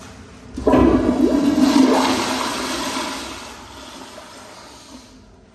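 Zurn flush valve flushing a tankless commercial toilet: a sudden loud rush of water starts about half a second in, then eases off over the next few seconds, and the hiss stops sharply near the end.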